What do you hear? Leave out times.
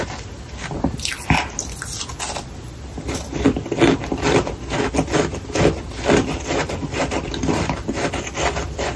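Close-up chewing and crunching of humidifier freezer frost: a steady stream of small crackling crunches.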